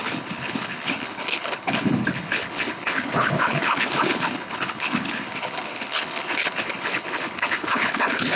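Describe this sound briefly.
A Lakeland Terrier puppy and a Soft Coated Wheaten Terrier play-fighting: scuffling and panting.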